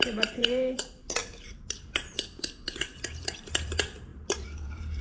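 A fork beating egg whites and yolk together in a glass bowl, with quick, rapid clinks of metal against the glass: the yolk being folded into the stiffly whipped whites to make gemada.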